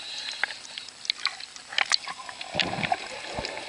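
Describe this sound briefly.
Water sloshing and gurgling around a camera carried by a swimming snorkeler as it dips under and breaks the surface.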